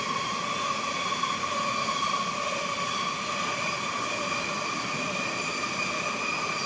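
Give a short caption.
A train running past with its steel wheels squealing on the rails: a continuous high-pitched squeal over the rumble, creeping slowly upward in pitch.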